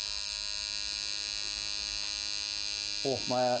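Tattoo machine buzzing steadily while a line is inked into the skin of a man's chest.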